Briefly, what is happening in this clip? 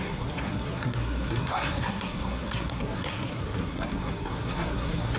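Wind buffeting the microphone over a steady rumble, with pool water splashing and lapping.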